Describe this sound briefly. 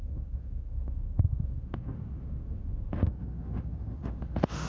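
Low, steady rumble of a vehicle driving through floodwater, heard from inside the cabin, with scattered knocks.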